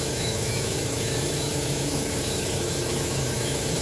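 Airbrush spraying paint in a steady, unbroken hiss while shading around a rivet, with a steady low hum underneath.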